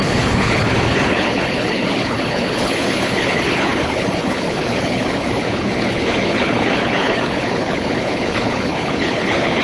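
Shoda twin-table CNC router running: a steady, dense machine noise, with a faint whine that shifts in pitch now and then.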